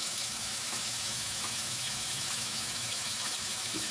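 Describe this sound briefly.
Aubergine pieces sizzling in hot masala in a wok, a steady hiss of frying. A spatula stirs and turns them.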